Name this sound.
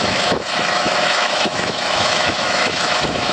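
helicopter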